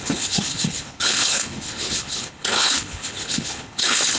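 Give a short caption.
Shovel scraping and turning a heap of sand-and-cement mortar mixed by hand on the ground.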